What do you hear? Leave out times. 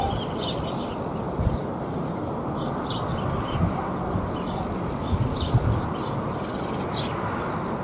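Small birds chirping in short, scattered calls over a steady low outdoor rumble.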